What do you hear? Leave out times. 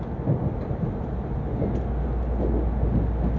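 Cabin noise inside an N700-series Shinkansen running at low speed as it comes into a station.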